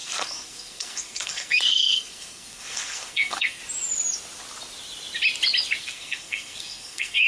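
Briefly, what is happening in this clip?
Small birds chirping and calling in short, repeated phrases.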